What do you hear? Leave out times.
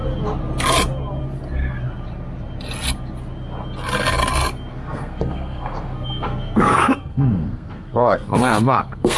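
Bricklaying work sounds: short scrapes and taps of a steel trowel on mortar and brick.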